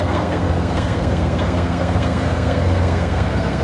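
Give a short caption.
Komatsu PC490LC hydraulic excavator's diesel engine running steadily while its demolition grapple tears at a brick wall: bricks and rubble crack and clatter down onto the debris pile.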